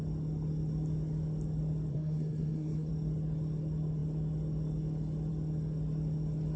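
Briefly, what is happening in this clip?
A steady low electrical-sounding hum holding one pitch.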